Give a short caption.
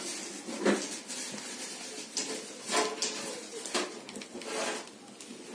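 Soft, irregular rustling and brushing of a fleecy blanket and fur as a cat shifts and settles on it and a hand touches it, with a few short, sharper scuffs.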